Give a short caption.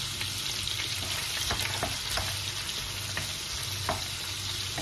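Cubed red meat sizzling in oil in a frying pan, a steady hiss over a low hum.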